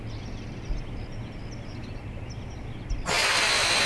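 A puff of breath blown onto a sore finger, heard about three seconds in and lasting about a second as a soft airy whoosh, over faint background hiss.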